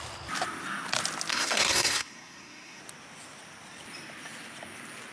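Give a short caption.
Dead tree wood cracking and splintering.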